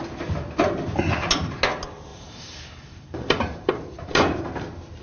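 A 1/4-inch nut driver turning out the hex-head screws of a Maytag dryer's sheet-metal heater housing: scattered light metal clicks and scrapes, with one sharper click about three and a half seconds in.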